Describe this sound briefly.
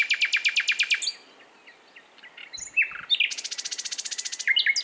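Common nightingale singing.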